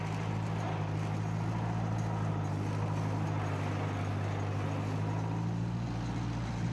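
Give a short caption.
1958 Cockshutt 540's four-cylinder flathead engine running steadily, heard up close from the tractor.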